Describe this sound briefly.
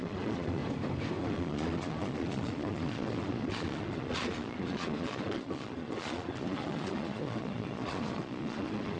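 Double-stack container train rolling past at close range: a steady rumble of steel wheels on rail.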